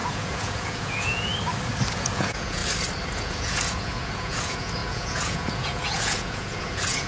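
Carrot being shredded into strips with a julienne peeler: a run of short, dry scraping strokes, about one every second, starting about two and a half seconds in.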